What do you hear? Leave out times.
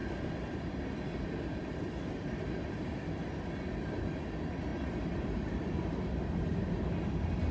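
Freight cars (tank cars and covered hoppers) rolling past on a curve: a loud, steady rumble and clatter of steel wheels on rail.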